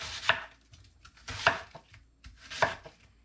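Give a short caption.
Chef's knife chopping a white onion on a wooden cutting board.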